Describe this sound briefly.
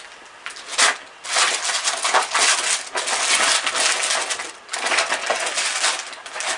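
Plastic packaging crinkling and rustling in irregular bursts as toys are handled and rummaged through in a plastic storage box, with a couple of sharper knocks.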